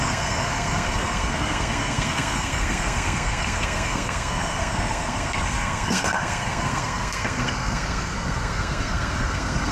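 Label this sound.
street ambience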